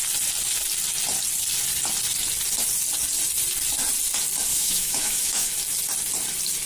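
Ginger, garlic and green chillies sizzling in hot oil in a kadai, stirred with a spoon that clicks against the pan at irregular moments. They are being fried until their raw smell goes.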